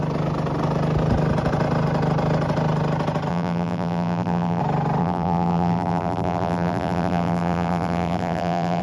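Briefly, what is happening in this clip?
Suzuki RM125 single-cylinder two-stroke engine with an HGS exhaust idling steadily, its note swelling and easing gently a few times.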